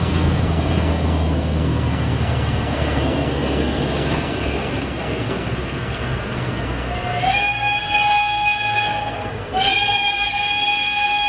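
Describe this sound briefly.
Narrow-gauge steam locomotive's whistle sounding two blasts.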